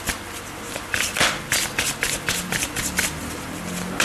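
A deck of oracle cards being shuffled by hand: faint, quick card flicks, with one sharper snap about a third of the way in.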